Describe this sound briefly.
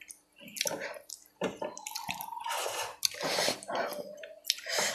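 Fingers wiping the last food off a stainless steel plate, with wet mouth sounds of licking the fingers clean: a run of short, irregular, wet sounds.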